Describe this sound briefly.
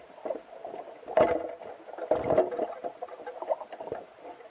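Underwater sound picked up by a submerged camera: irregular clicks, pops and crackles over a faint murmur of water.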